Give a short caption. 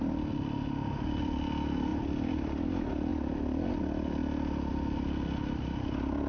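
Dirt bike engine running while being ridden, the revs rising and falling again and again.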